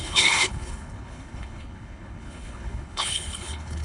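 Outdoor standpipe water tap being turned on: two short hissing bursts of water from its bare threaded outlet, about half a second in and again near the end.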